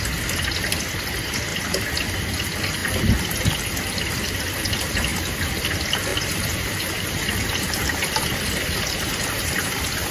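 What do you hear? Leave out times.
Steady rain falling.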